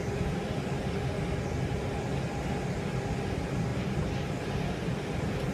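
Seattle light rail car running at speed, heard from inside the car: a steady rumble of the wheels on the track with a faint steady hum over it.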